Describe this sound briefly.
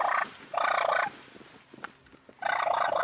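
Wild turkey gobbles, loud and close: about six rattling gobbles in quick succession, mostly in pairs, with a couple of short sharp sounds in between.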